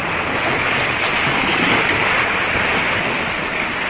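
Steady wash of moving water, with a single faint tick about two seconds in.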